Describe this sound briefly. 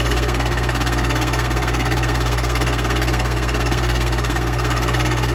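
Steady mechanical running noise of a home-movie film projector, with a constant low hum underneath.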